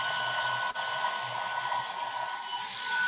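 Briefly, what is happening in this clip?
Hand-held hair dryer blowing steadily on a sheet of wet watercolor paper to dry the paint.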